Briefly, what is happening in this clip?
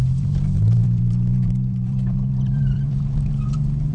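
Pontiac Grand Prix's engine pulling hard while driving over a rough dirt track, heard from inside the cabin, with scattered knocks and rattles. The engine note climbs, holds steady.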